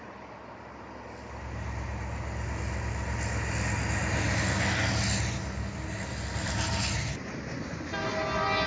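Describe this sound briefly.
Union Pacific diesel freight train passing below.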